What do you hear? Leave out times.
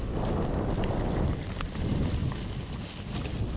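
Wind buffeting an action camera's microphone while riding a mountain bike off-road, with the low rumble of the tyres on the trail. Short clicks and knocks from the bike rattling over rough ground come through now and then.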